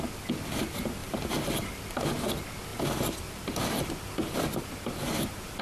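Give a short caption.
Wooden planetary gear train turning.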